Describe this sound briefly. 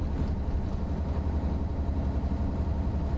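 Isuzu Gala III coach's 12PE1 V12 diesel engine running while the coach is under way: a deep, even drone that holds the same engine speed throughout.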